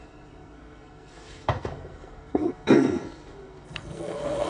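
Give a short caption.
A few knocks of handling.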